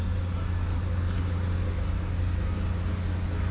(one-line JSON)
{"title": "Gangxi, Wanli Dist., New Taipei City - Funeral", "date": "2012-06-25 16:38:00", "latitude": "25.20", "longitude": "121.69", "altitude": "12", "timezone": "Asia/Taipei"}